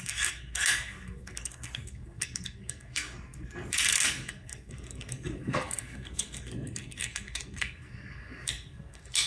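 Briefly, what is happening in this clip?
Scattered clicks and rustles of objects being handled.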